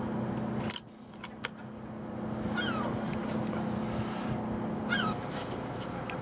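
Gulls calling overhead: a few short calls that fall in pitch, about three in all, over a steady low hum that stops about two-thirds of the way through. A few sharp clicks about half a second in.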